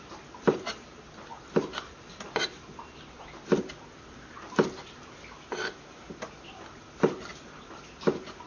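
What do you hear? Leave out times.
Kitchen knife chopping spring bamboo shoots on a wooden chopping block.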